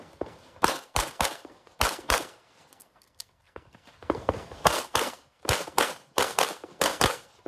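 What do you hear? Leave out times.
A CZ semi-automatic pistol fired in fast strings on an IPSC competition stage: sharp shots in quick pairs and clusters of two to five, with short breaks between the strings.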